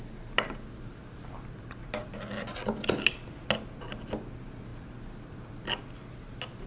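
Irregular small metal clicks and taps of a screwdriver prying at the steel parts of a 1920s Monroe mechanical calculator's mechanism, about ten in all, spaced unevenly.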